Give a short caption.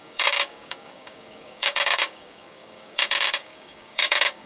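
Wooden mallet tapping end-grain wood blocks tight into a tabletop layout, in eight short flurries of quick knocks.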